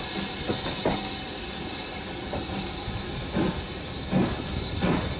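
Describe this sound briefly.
Steam-hauled passenger train moving along beside a platform: a steady hiss of steam.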